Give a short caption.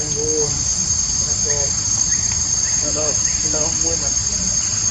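Steady, high-pitched chorus of insects, unchanging throughout.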